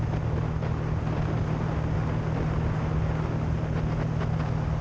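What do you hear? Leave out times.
Yamaha FZ-09's three-cylinder engine running steadily at cruising speed on the open road, with wind rushing over the microphone.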